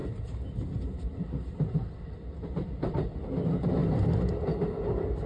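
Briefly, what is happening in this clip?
Running noise of a JR West 223 series 2000-subseries trailer car (SaHa 223-2096), heard inside the car.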